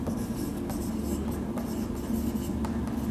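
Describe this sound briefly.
Marker pen writing on a whiteboard in a series of short faint strokes, over a low steady hum.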